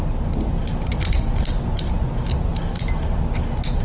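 Small sharp metal clicks and taps of an Autococker paintball marker's cocking-lever cap and pin being fitted back together by hand, over a steady low hum. The loudest click comes a little under one and a half seconds in, and another just before the end.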